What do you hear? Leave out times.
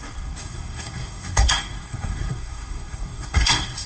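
Hands pressing and rolling bread dough into a loaf on a countertop: soft handling noise with a few sharp taps.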